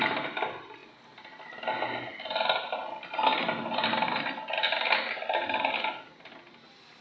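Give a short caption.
Commercial idiyappam maker's press mechanism running, a mechanical clatter in repeated spells.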